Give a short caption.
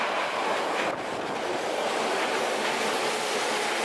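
Tokyo Metro 10000 series electric train running into the station and along the platform, a loud, steady rolling noise of wheels on rail.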